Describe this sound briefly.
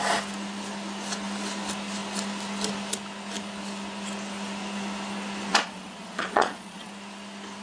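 Scattered sharp metal knocks and clinks from steel three-jaw lathe chuck parts and tools being handled on a wooden bench. Underneath runs the steady hum of a 3D printer's fan.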